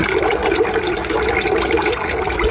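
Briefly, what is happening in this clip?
Engine oil draining in a thin stream from an outboard motor's drain plug into a plastic bucket, splashing into the oil already pooled in it.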